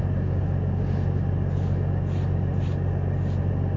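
Steady low hum of an idling truck engine, with the soft rustle of loose wheat grain being pushed around by hand.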